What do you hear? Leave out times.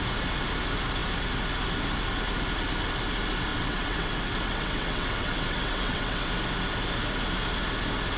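Helicopter turbine engine and rotor in flight, heard from inside the cabin: a loud, steady drone with a strong low rumble and a thin, steady high whine over it.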